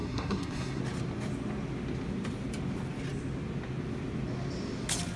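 Steady background hum of a supermarket's chilled drinks aisle, with a few sharp knocks and clatters about five seconds in as cans are handled on the shelf.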